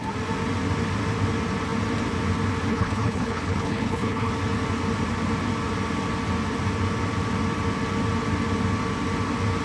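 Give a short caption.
Carrier 58PAV gas furnace starting a heating call: a click.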